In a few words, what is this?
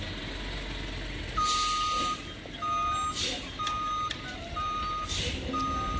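reversing alarm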